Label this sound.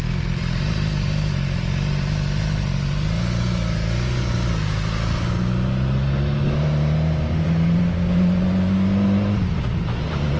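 vehicle engine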